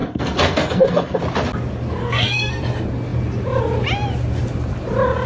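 A cat meowing three times, each call rising and then falling in pitch, over a steady low hum. Before the first meow there are a couple of seconds of knocking and clattering.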